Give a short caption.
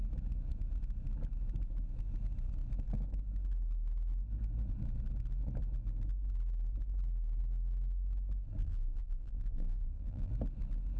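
ATV engine running steadily as the machine rides a rough, muddy dirt trail, a heavy low rumble with an occasional knock or jolt, heard close up from its front rack.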